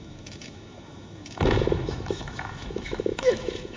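A table tennis rally's sounds: a few faint taps, then a sharp, loud crack about one and a half seconds in, followed by shouting voices and crowd noise.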